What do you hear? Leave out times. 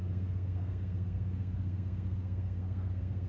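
Deep, steady diesel engine drone heard inside a 12 series passenger coach, with no change in speed, typical of the Suhafu 12's underfloor generator engine that powers the coach's lights and air-conditioning.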